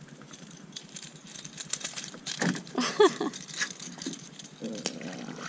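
Close clicking and rubbing from fingers handling a fishing fly and line right beside the microphone, with a short wavering pitched sound about two and a half seconds in.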